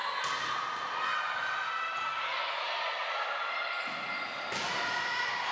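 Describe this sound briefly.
Volleyball rally in a gymnasium.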